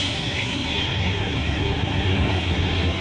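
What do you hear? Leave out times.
Hitachi HID diesel-electric locomotive running light past.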